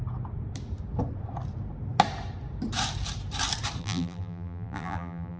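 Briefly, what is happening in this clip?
Coffee beans clicking and rattling against the plastic of a coffee machine's bean hopper as a hand works them in: scattered clicks.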